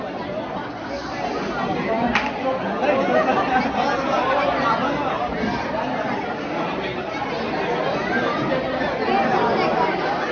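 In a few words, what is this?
crowd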